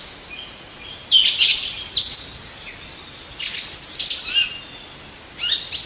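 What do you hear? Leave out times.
Black-capped chickadee calling.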